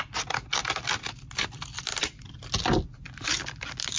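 Trading-card pack wrapper being torn open and crinkled by hand: a run of sharp crackles and clicks, a dull thump about three seconds in, and a longer tearing rip near the end.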